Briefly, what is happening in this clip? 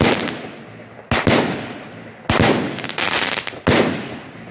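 A 16-shot, 20 mm firework cake firing in sequence.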